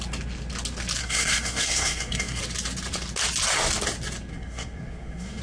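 Clear plastic wrapper of a trading-card pack crinkling as it is torn open, with the loudest tearing about three seconds in.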